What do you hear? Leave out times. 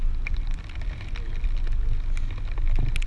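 Wind buffeting an action camera's microphone on a moving chairlift.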